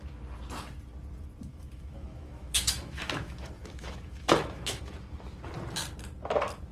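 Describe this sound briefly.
Scuffling and handling noises as a detainee is gripped, pulled up from his chair and led off by police officers.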